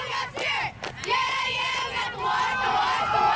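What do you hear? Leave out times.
A crowd of spectators shouting and cheering while a football play runs. Many high-pitched voices overlap.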